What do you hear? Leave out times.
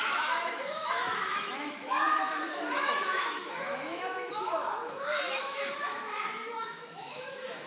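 Many children's voices talking and calling out over one another at once, in the echo of a large hall.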